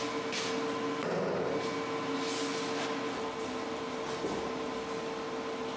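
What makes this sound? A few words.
knock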